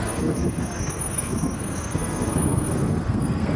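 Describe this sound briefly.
Busy city street ambience: a steady low rumble of traffic and crowd noise.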